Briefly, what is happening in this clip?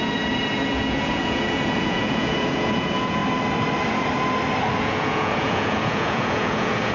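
A train going by on the track.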